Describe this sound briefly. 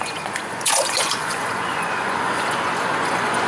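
Gloved hands splashing and rummaging in shallow brook water, pulling out debris that blocks the flow under pipes.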